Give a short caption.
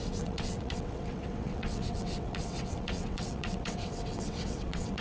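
Chalk writing on a chalkboard, faint.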